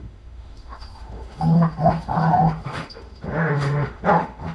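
A Rhodesian Ridgeback and a small dog play-fighting, growling and whining. The calls start about a second in, and the loudest, shrillest one comes about three seconds in.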